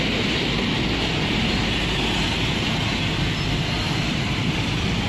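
Steady city street ambience: a continuous rumble of road traffic under a hiss.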